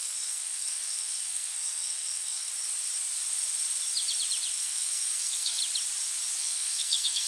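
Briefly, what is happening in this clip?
Insect chorus.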